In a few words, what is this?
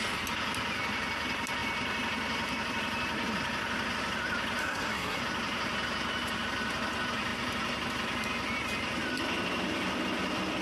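engine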